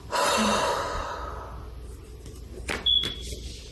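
A long breathy sigh that fades away, followed near the end by two light clicks of tarot cards being handled.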